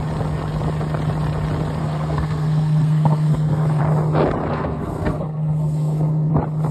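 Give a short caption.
Motorboat engine running steadily at speed, a constant low drone, with water rushing past the hull and a few gusts of wind on the microphone.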